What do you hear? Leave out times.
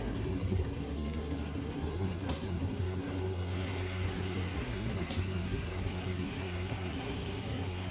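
Volvo EC210 BLC hydraulic excavator's engine running steadily under load as it digs and loads.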